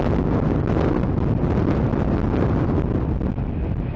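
Jet airliner engines, a loud steady rushing roar.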